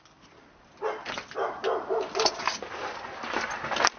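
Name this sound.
dog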